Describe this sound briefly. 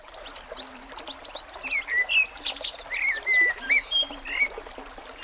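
Several wild birds singing outdoors.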